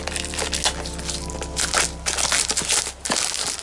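Plastic shrink-wrap being peeled and torn off a book, crinkling and crackling in irregular bursts.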